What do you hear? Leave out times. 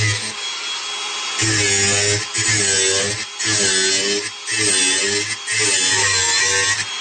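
Angle grinder with an abrasive disc grinding the edge of a clamped brass plate.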